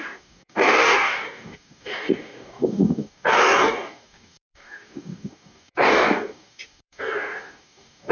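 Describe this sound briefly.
Heavy breathing of a person winded from burpees.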